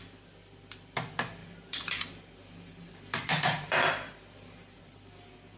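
A spoon knocking and scraping against a plastic blender jug and a plastic tub as granulated sugar is spooned in: several sharp taps in small clusters, with a short scrape about four seconds in.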